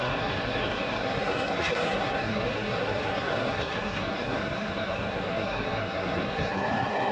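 E-Propulsion X40 electric outboard driving a boat, with a steady whine over the rush of water; the whine rises in pitch near the end.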